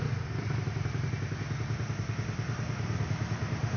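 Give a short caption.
Road traffic passing close by. Diesel trucks' engines swell and fade as they go past, with motorcycles among them.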